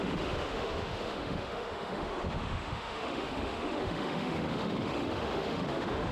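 Surf washing and breaking over the boulders of a rock jetty, a steady rushing, with wind buffeting the microphone.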